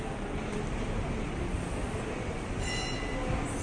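Steady din of a packed temple hall: many indistinct voices blurred into a continuous rumble. About three seconds in, a brief high metallic ring sounds over it.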